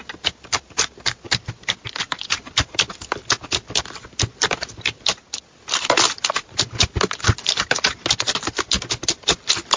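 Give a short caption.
Slime being pressed, squeezed and poked by hand, giving quick, dense crackling and popping as air pockets in it burst.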